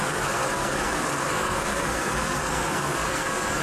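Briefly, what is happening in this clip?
Steady, even background hiss with a thin, faint high tone running through it. No distinct events stand out, and the e-cigarette draw and exhale make no audible change.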